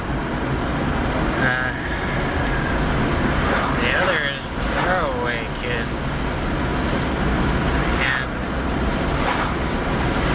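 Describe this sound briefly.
Steady road and engine rumble inside the cabin of a moving car, with a man's voice coming and going over it.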